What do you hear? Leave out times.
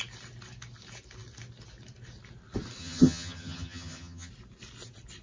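Foam sponge brush dabbing and rubbing alcohol ink over a metal tray: faint scratchy scuffs and ticks.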